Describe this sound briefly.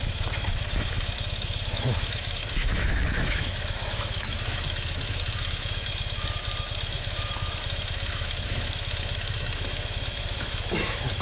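Ural sidecar motorcycle's boxer-twin engine idling steadily at a distance, with a few sharp knocks and rustles close to the microphone.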